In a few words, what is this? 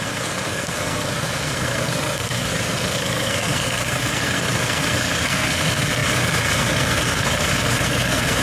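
pickup truck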